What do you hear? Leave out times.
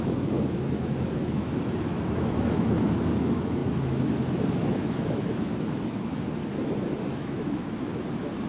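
Busy street traffic: cars passing close by on wet asphalt, a steady rumble of engines and tyre hiss that swells several times as vehicles go past.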